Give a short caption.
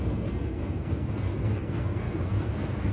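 Passenger train running steadily over a steel truss railway bridge, heard from a coach window: a continuous rumble and rattle of wheels on the rails, with many faint irregular clicks.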